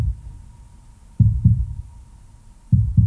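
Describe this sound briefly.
Slow, steady heartbeat sound.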